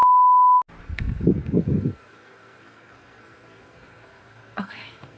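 A steady high beep tone, a single edited-in bleep, lasting about a second. Then a short stretch of low, muffled voice and faint room tone.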